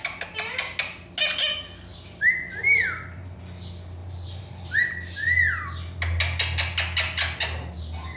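Indian ringneck parakeet calling: two bursts of fast, clicking chatter, with twice a clear two-note whistle that rises and falls between them.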